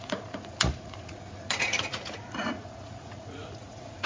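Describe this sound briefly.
Butter with red pepper flakes heating and beginning to sizzle and foam in a small stainless steel saucepan on a gas burner.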